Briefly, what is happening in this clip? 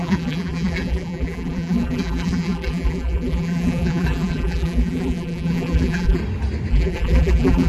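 Loaded coal hopper cars of a freight train rolling past, a steady rumble of steel wheels on rail with a continual clatter of clicks.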